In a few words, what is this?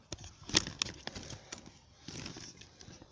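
rustling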